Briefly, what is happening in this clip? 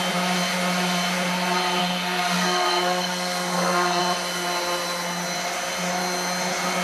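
DeWalt random orbital sander running on a wooden board as it is worked slowly across the surface. It gives a steady motor hum with several higher, constant tones over it.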